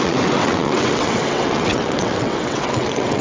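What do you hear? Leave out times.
North Sea surf breaking and washing up the beach.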